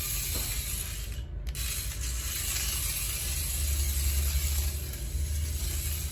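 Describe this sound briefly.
Tiny toy RC car's electric motor and plastic gears whirring as it drives over a hard floor. The whir stops briefly several times, with a steady low rumble underneath.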